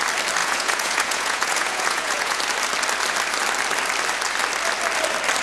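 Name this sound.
audience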